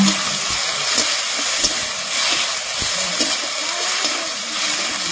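Sliced onions sizzling in hot oil in a metal kadai while a long metal spatula stirs and scrapes the pan, knocking against it about once a second.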